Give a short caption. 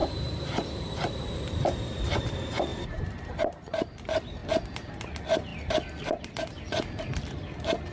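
Cleaver slicing and chopping a lemongrass stalk on a thick round wooden chopping block.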